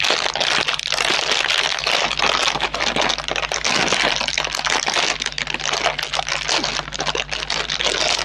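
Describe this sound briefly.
Crunchy fried snacks being bitten and chewed close to the microphone, in short separate crunches.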